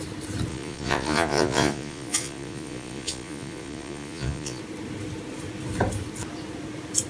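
Chef's knife slicing through cooked kudu fillet on a wooden cutting board, the blade rasping and scraping against the board, with scattered light taps and clicks of knife and fork. A faint steady hum sits under it.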